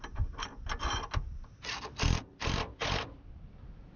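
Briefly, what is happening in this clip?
Bolts being tightened on steel strut-channel brackets on a bulldozer.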